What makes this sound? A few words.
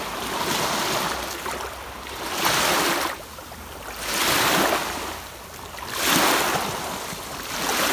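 waves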